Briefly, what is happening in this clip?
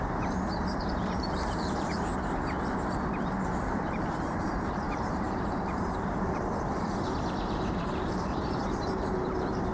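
Outdoor ambience.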